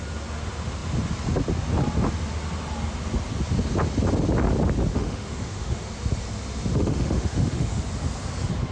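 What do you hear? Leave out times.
Steady low rumble of a moving tour bus and the city traffic around it, heard from the bus's open top deck.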